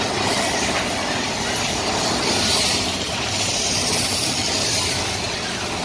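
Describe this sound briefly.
Big Thunder Mountain Railroad mine-train roller coaster running through its tunnels.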